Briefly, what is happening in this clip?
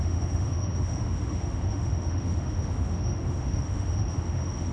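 Steady outdoor night ambience: a constant high-pitched trill of insects over a steady low rumble.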